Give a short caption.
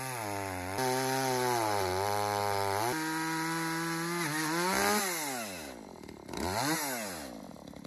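Makita chainsaw cutting into a log, its motor speeding up and slowing down again and again, several times winding right down before picking up again.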